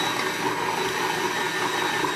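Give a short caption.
Electric stand mixer running at speed, whipping butter for buttercream.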